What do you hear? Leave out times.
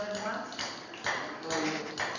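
People talking in the room, away from the microphone and too indistinct for the recogniser, with a few short sharp clinks or ticks among the voices.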